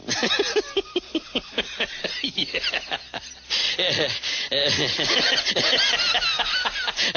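A dog vocalizing in a rapid run of short yips and whines, each falling in pitch. They grow louder and higher and waver from about three and a half seconds in.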